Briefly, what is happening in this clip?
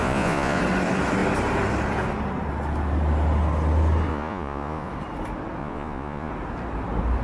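City street traffic: cars and motorcycles passing on a multi-lane road.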